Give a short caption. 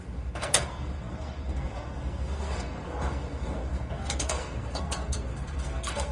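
Small metal wrench ticking and clicking on the bolts of a steel switchgear cover panel as they are undone, in irregular clicks with a couple of sharper knocks early on. A steady low hum runs underneath.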